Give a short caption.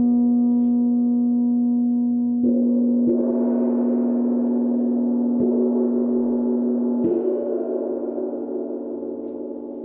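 Large hanging metal gong played with a felt-headed mallet.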